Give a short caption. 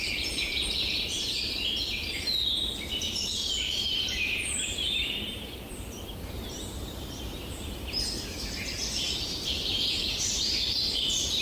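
A dense chorus of many small birds chirping and twittering without a break, over a steady low rumble.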